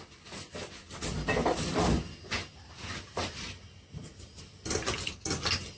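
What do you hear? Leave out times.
A pet dog barking a few times.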